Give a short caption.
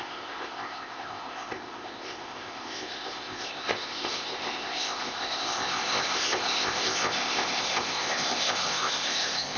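Steam-hauled passenger train approaching and passing close by, growing steadily louder throughout.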